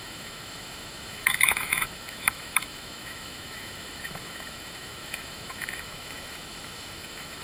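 A few sharp clicks and taps heard underwater over a low steady hiss. A loud click comes about a second in, followed by a quick cluster and two more sharp clicks. A few fainter taps come near the end.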